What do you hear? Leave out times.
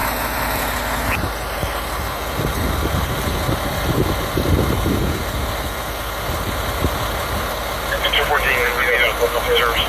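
A parked Pierce fire engine idling steadily.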